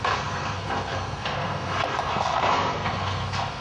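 Demolition excavator breaking up a building's timber roof: a steady diesel engine hum under irregular cracks and knocks of breaking timber and falling rubble, the sharpest just after the start and about two seconds in.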